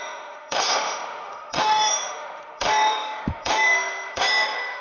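Remington RM380 .380 ACP pocket pistol fired about five times, roughly a second apart, each shot followed by the fading ring of a steel plate target being hit.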